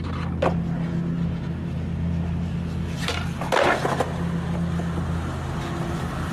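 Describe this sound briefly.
Skateboard jumping down a small concrete stair set.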